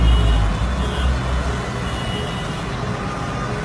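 Cars driving through deep floodwater: a low engine rumble, strongest in the first second and a half, over a steady rush of churned water.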